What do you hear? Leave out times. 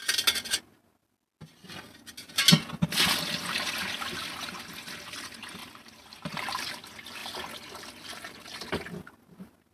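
Water being poured into a plastic mug sitting on the gravel of an aquarium as the tank is filled, splashing and trickling over the gravel. It comes in several pours with short breaks.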